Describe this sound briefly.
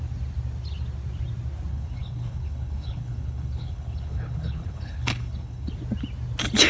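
Birds calling in the background.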